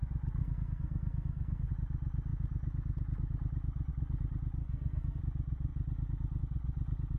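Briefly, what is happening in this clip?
Triumph Speed Twin's parallel-twin engine idling with an even, steady beat.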